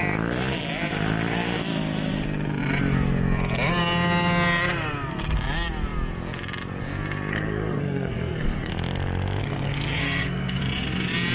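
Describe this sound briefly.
Small 50cc two-stroke youth motocross bikes, including a KTM 50, revving up and down as they ride the track. The engine pitch climbs to a high whine and drops off again several times as the riders open and close the throttle, and more than one bike is heard at once.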